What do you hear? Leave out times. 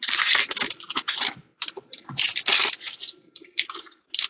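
Foil trading-card pack wrappers being torn open and crinkled, a dry crackling rustle that comes in several bursts separated by short pauses.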